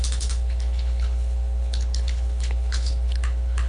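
Computer keyboard keystrokes, a few scattered clicks in short groups, over a steady low hum.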